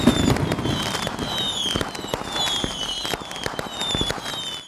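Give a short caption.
Fireworks.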